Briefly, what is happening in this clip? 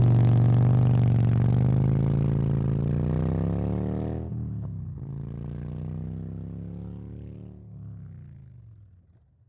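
An engine starts suddenly after a few clicks and runs loudly, its pitch rising as it revs up and holding steady.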